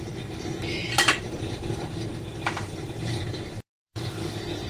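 Metal clinking a few times against an aluminium saucepan of simmering milk tea, over a steady low hum. The sound cuts out completely for a moment about four seconds in.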